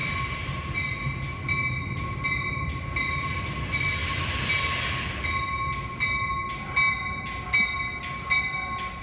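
Metra bilevel commuter train rolling along a platform track, its steel wheels squealing on the rails in a steady high tone. Regular clicks about every three-quarters of a second, louder in the last few seconds, come from the wheels passing over rail joints.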